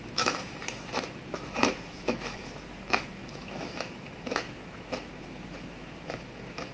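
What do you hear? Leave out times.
Biting and chewing a chocolate-coated ice cream cone.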